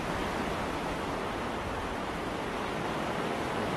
界橋, Chenggong Township - on the rocky shore
sound of the waves, At the seaside, Standing on the rocky shore
Zoom H2n MS+XY
Taitung County, Taiwan